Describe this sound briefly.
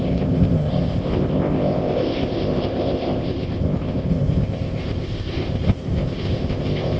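Subaru Impreza's flat-four engine heard from inside the car while it is driven over snow and ice, its pitch climbing and dropping again and again as it revs and changes gear, over steady tyre and road noise.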